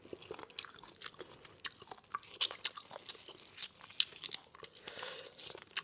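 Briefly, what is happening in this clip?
Close-miked eating sounds: chewing mouthfuls of braised beef bone marrow.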